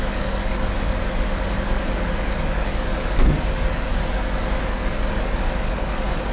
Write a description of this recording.
In the parking lot, In front of the convenience store, The weather is very hot